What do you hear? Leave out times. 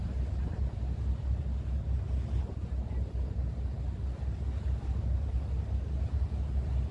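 Wind buffeting the microphone in a heavy, fluttering rumble, over the wash of choppy sea water.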